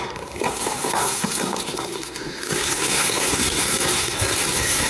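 A few light clicks and knocks of hands working in a small cardboard box, then from about three seconds in a steady crinkling of a thin LDPE plastic bag being handled.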